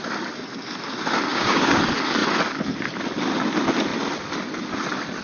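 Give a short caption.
Skis carving and scraping over groomed piste snow.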